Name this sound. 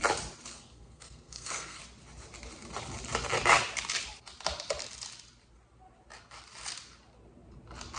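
onion skin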